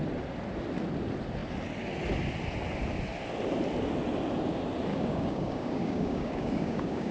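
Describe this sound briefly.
Wind buffeting the microphone over the steady wash of surf breaking on a rocky shore.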